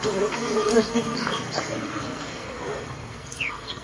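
Swarm of honeybees hanging in a cluster on a tree branch, buzzing with a wavering hum that is strongest in the first couple of seconds and thins out toward the end.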